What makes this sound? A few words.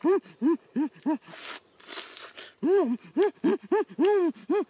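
human voice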